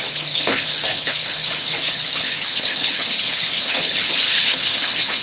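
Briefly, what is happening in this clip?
Small whole fish frying in hot oil in an aluminium wok: a steady sizzle, with a metal spatula scraping and tapping the wok as it turns them.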